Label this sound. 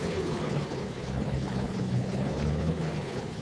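truck engine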